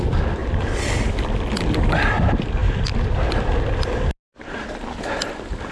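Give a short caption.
Mountain bike riding fast over a dirt trail: wind rushing over the camera microphone, a low tyre rumble and frequent sharp clicks and rattles from the bike.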